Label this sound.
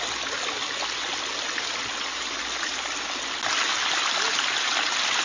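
waterfall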